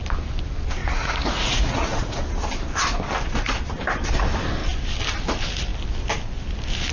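A picture book's paper page being turned by hand, rustling with a string of soft crackles and taps, then the hand smoothing the new spread flat near the end.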